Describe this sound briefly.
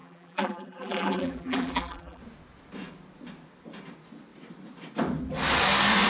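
Thumps and scuffing footsteps on a box truck's cargo floor.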